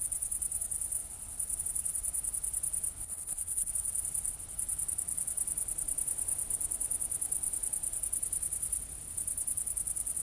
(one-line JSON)
{"title": "brandenburg/havel, kirchmöser, nordring: garden - the city, the country & me: crickets", "date": "2014-08-04 00:53:00", "description": "crickets, upcoming wind, frogs in the distance\nthe city, the country & me: august 4, 2014", "latitude": "52.39", "longitude": "12.44", "altitude": "29", "timezone": "Europe/Berlin"}